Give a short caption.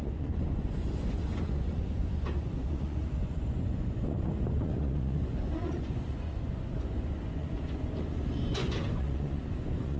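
Hyundai wheeled excavator's diesel engine running steadily under load as it digs and swings its bucket through a pile of sand and gravel. A few sharp metallic clanks come from the bucket and boom working.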